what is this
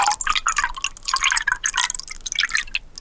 Water gently being poured into a mug
aqua, bottle, filling, fluid, Liquid, pour, pouring, splash, stream, trickle, water